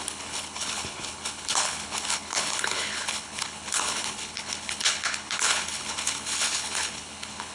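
Bubble wrap and thin plastic wrapping crinkling as they are peeled off by hand, with irregular sharp crackles.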